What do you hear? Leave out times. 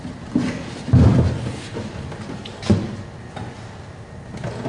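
A few dull knocks and taps of plastic against fiberglass as the gauge cluster's posts are pressed into the rubber grommets in a fiberglass race upper fairing.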